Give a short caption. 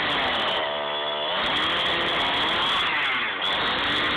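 Two-stroke chainsaw running at high revs while cutting into a tree trunk, its engine note wavering up and down as the chain bites under load. A few times it drops briefly in revs and picks up again.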